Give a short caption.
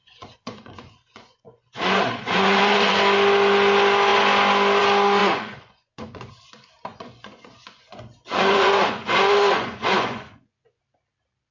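Stick blender running in bursts in a pot of liquid Castile soap paste, re-blending a batch that separated into liquid when heated.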